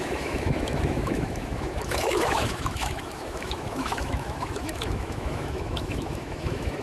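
Small ocean waves lapping and slapping against a phone held at the water's surface, over a steady low rumble, with one louder splash a little over two seconds in and small droplet clicks.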